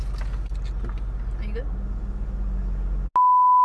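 Low steady rumble of a car interior. A little over three seconds in it cuts abruptly to a loud, steady, single-pitched test-tone beep, the tone that goes with TV colour bars.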